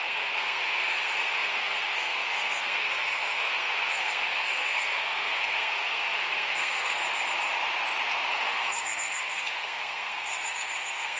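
Long-tailed tits giving thin, very high calls in many short quick runs of several notes, over a faint steady hiss of background noise.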